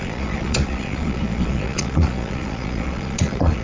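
A few faint computer mouse clicks, spaced out, with two pairs of clicks in quick succession.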